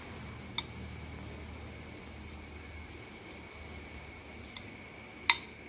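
A metal spoon clinks against a glass bowl twice, faintly about half a second in and sharply near the end, over a steady high insect drone with repeated falling chirps.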